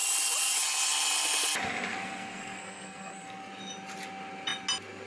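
Milling machine running with a steady hiss that cuts off abruptly just under two seconds in. The machine's motor keeps humming while metal clinks sound at the vise, with a sharper double clank near the end.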